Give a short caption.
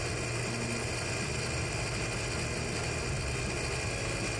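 Electric linear actuator's motor and gearbox running steadily with a high whine as it draws its rod back out of the gate's latch bracket, unlocking the gate.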